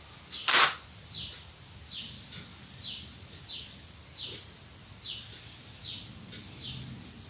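A bird chirping over and over, short faint chirps falling in pitch, one or two a second. A single sharp click about half a second in.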